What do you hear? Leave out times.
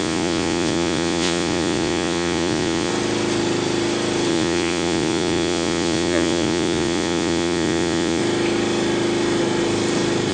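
A steady low hum of a few held tones over a hiss.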